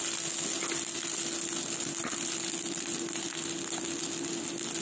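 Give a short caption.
Fried rice sizzling in a granite-coated frying pan while a slotted spatula stirs and scrapes through it, with scattered short clicks of the spatula against the pan.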